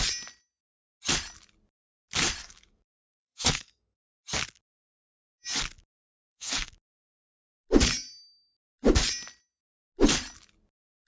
Sound effects > Objects / House appliances
MCU corvus glaive inspired sword stab sound FINAL 07162025
customs sounds of sword stabs inspired by avengers infinity war for when corvus glaive uses his double edge pole arm to kill and stab his opponents.